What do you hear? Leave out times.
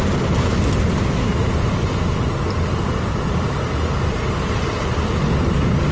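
Steady low rumble of wind across the open shore.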